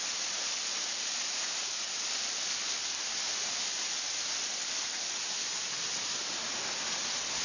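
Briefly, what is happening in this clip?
Several thin waterfalls splashing down a rock face into a shallow rocky pool: a loud, steady rushing hiss.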